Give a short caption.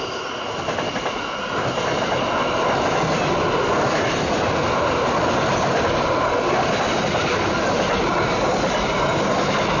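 Freight train of container wagons rolling past close by, a continuous rumble of steel wheels on rail with steady squealing from the wheels.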